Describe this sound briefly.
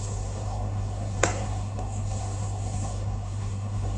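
A spatula scrapes cake batter out of a metal mixing bowl into a loaf tin.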